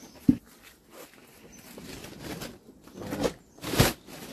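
Two sharp knocks, one about half a second in and one near the end, with faint scratching and a short rustle between.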